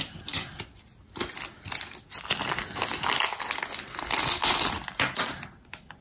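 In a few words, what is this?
pack wrapper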